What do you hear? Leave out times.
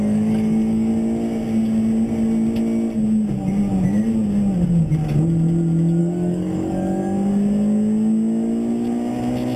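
Škoda Fabia rally car engine heard from inside the cabin, running hard at high revs: the pitch drops sharply at each gear change and climbs again.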